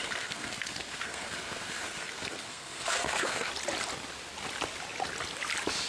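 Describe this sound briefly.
A small river running steadily.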